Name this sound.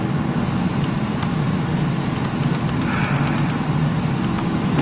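computer keyboard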